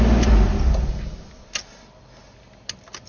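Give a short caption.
R32 Skyline GTST's engine running steadily.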